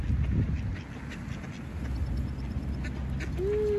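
Mallard ducks quacking and calling, with wind rumbling on the microphone.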